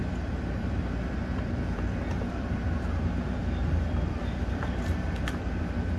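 Steady low background rumble and hum, with a few faint light clicks a little past the middle as the plastic injector wiring harness and its connectors are handled.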